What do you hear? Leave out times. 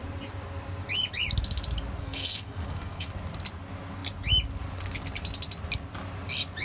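Fischer's lovebirds chattering.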